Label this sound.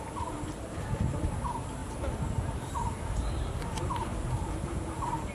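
crow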